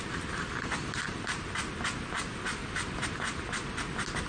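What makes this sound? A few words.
pastel pencil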